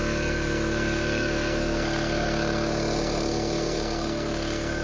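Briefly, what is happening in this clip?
Mokai jet-propelled kayak's engine running steadily at speed, with water rushing in the jet wake.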